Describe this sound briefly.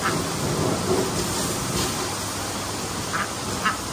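A few short, scattered calls from farm poultry.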